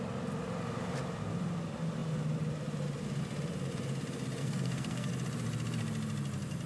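Turbocharged V8 engine of the Brutus custom car running steadily at low revs as the car rolls slowly past, with no sharp revving.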